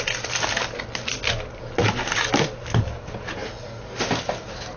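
Trading cards being handled and sorted by hand: irregular light clicking and flicking, with a few sharper snaps about two to three seconds in.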